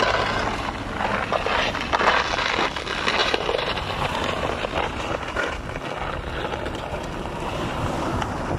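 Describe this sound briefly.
A plastic snow shovel pushed along a snow-covered cycle lane.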